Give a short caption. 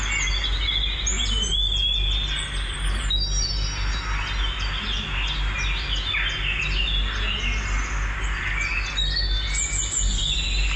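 Small birds chirping and trilling in quick overlapping phrases throughout, over a steady low hum.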